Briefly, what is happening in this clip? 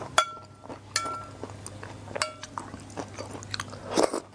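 Close-miked eating: a metal spoon clinking and scraping against a ceramic soup bowl, with chewing between spoonfuls.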